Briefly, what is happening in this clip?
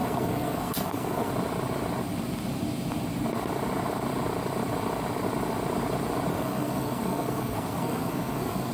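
Steady mechanical whir of a running machine, with a few short sharp clicks over it.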